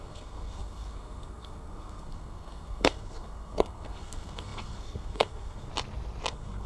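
Close-miked eating: faint small ticks of fingers gathering rice and fried fish, then chewing with about five sharp, wet mouth clicks and smacks from about three seconds in.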